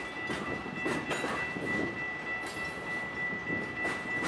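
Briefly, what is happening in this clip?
Grade-crossing warning bell ringing without pause while a string of freight cars passes over the crossing, wheels clacking and knocking irregularly over the rail joints.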